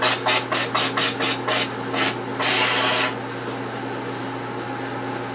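Air blown through a trumpet without buzzing the lips, tongued into a quick, even series of about a dozen short puffs of hiss and then one longer breath, while the valves are fingered: a simple tune played as air sounds.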